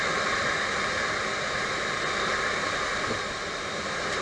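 Boeing 737 flight-deck noise during taxi: a steady, even rushing hiss with no distinct tones, heard from inside the cockpit.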